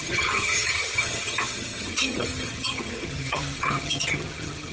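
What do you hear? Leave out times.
Onions, curry leaves and green chillies sizzling in hot oil in a stainless steel pressure cooker, stirred with a metal spoon that clicks and scrapes against the pot many times.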